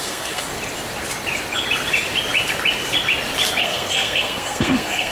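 A small bird singing a fast string of short, high chirps from about one and a half seconds in, over faint outdoor background noise, with a single sharp click about four and a half seconds in.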